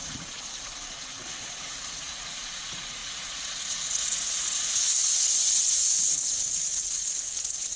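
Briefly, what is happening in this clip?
Malpua batter deep-frying in hot oil in an iron kadai.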